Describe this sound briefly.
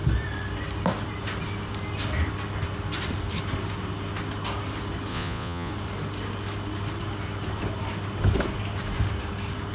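Steady high chirring of night insects with a low hum beneath.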